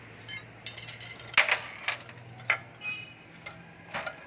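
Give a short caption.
Metal parts of a refrigerator compressor clinking and ringing as the pump-and-motor assembly is handled in its steel shell: a string of light metallic clinks.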